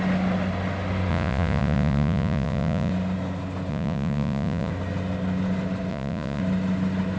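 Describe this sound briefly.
Kubota DC-70 Plus rice combine harvester running under load while harvesting: a steady diesel engine drone mixed with the whir and clatter of its cutting and threshing machinery.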